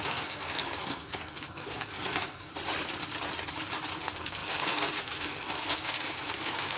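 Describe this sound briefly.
A plastic bag of dry bow-tie pasta crinkles while the pieces rattle out of it and drop into a pan of boiling water, over the water's steady bubbling.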